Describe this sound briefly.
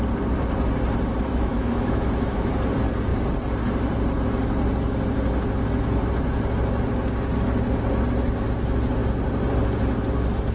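Opel Blazer at highway speed heard from inside the cabin: a steady, loud drone of engine, drivetrain and tyre-on-road noise as it gently gains speed from about 100 to 110 km/h.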